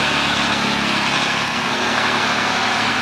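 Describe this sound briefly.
Piston aero engines of warbird fighters idling on the taxiway, a steady drone with a low hum.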